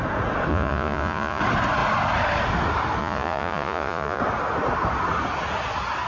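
Cargo van driving at road speed: steady road and wind noise that swells a little about one and a half seconds in.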